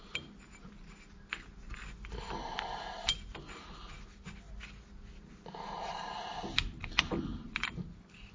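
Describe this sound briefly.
A person's breathing.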